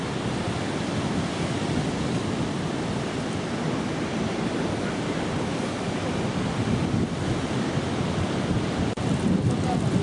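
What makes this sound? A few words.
surf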